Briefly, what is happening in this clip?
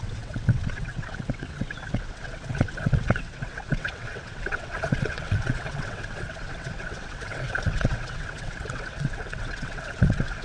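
Water churning and splashing under a hand-cranked wooden paddle wheel with fibreglass-covered blades.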